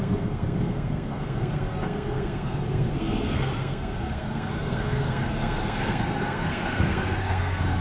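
Steady low mechanical rumble, like a large engine or vehicle running, with a faint high line of whine in the second half.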